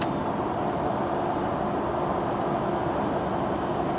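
Steady road and engine noise heard inside a moving truck's cabin, with a faint steady hum. A single sharp click sounds just after the start.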